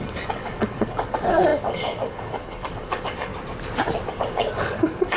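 Baby giggling in short, scattered bursts, with a drawn-out laughing squeal about one and a half seconds in and a few sharp, quick bursts of laughter a little after five seconds.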